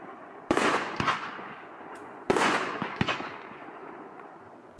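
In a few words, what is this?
fireworks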